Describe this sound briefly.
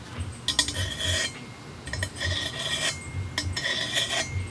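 Metal scribe scratching a line onto steel square tubing.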